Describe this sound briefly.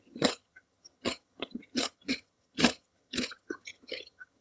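A person chewing hard, crunchy food.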